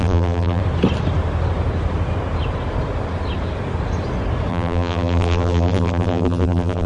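Steady low hum inside a car's cabin, with one sharp click about half a second in as something is handled in the seat.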